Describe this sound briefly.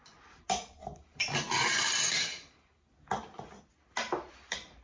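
Metal utensils clinking and scraping against a cooking pot and dishes, a string of irregular knocks and short scrapes.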